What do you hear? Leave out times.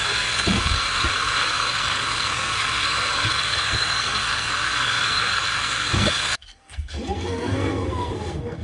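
Creality Falcon2 22W diode laser engraver cutting 6 mm plywood: a steady whirring hiss with a high, even whine and a few faint ticks.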